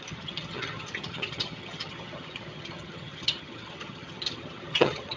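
Battered green chilies deep-frying in hot oil: a steady sizzle full of small crackling pops, with one louder click about four and a half seconds in.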